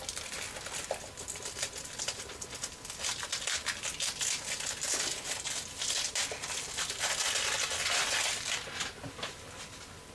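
Crinkly packaging being handled: a run of sharp crackles, clicks and rustles, busiest and loudest in the middle and dying away near the end.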